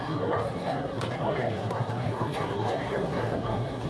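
Indistinct chatter of people talking around the group, with a single sharp click about a second in.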